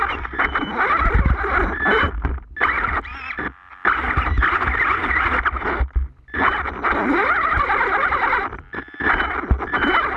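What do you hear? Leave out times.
An HPI Savage Flux RC monster truck's brushless electric drivetrain whining and buzzing under throttle as it crawls over rocks.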